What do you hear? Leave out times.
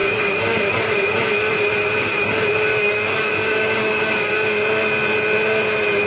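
Havells mixer grinder running at speed, grinding mint leaves, coriander, green chillies and garlic in its steel jar into chutney.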